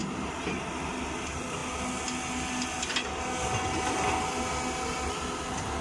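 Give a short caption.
Caterpillar tracked excavator's diesel engine running steadily while the arm swings.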